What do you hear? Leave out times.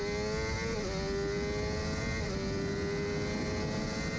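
Honda CBR1000RR-R Fireblade's inline-four engine at racing speed on track. Its note climbs in steps as it pulls through the gears, holds high, falls away while slowing for a corner.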